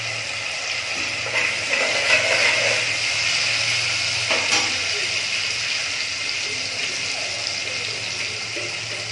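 Oil sizzling steadily in a pot where chopped onion, bay leaves and ground spices are frying, with lemon juice just added to the hot masala. A single sharp knock about four and a half seconds in.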